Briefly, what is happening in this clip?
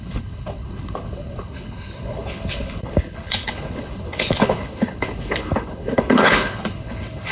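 Metal motorcycle parts clinking and knocking as they are handled and fitted, with the front fender being worked into place over the wheel.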